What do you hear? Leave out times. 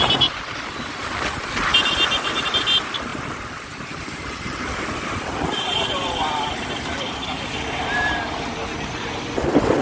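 City traffic heard from a moving car.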